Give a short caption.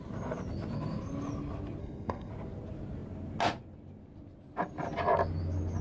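Snap-fit catches on a 3D-printed plastic case clicking as the lid is pressed and worked, with plastic rubbing and knocking against a wooden bench between them. Several sharp snaps.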